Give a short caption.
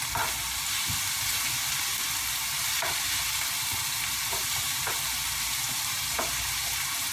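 Garlic and onion frying in olive oil in a frying pan, a steady sizzle, with a spatula stirring and tapping against the pan now and then.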